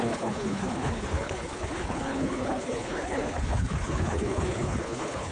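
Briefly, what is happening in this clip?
Voices of people talking nearby, with gusts of wind buffeting the microphone.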